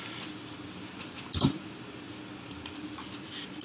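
Computer mouse clicking over near silence: a single click about a third of the way in, then a quick pair of clicks near the end.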